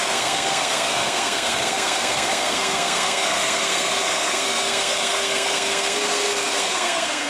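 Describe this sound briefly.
Electric hand mixer beating eggs in a cup, its motor running at a steady whine.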